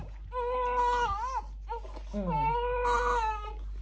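Newborn baby crying while being bathed: two wails of about a second each with a short catch of breath between them.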